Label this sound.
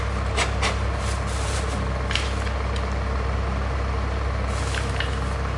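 plastic handling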